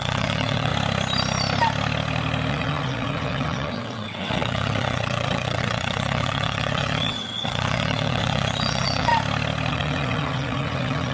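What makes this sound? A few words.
tractor engine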